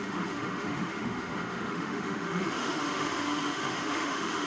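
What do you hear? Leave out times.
Blendtec 1475-watt blender running its smoothie program on a jar of smoothie.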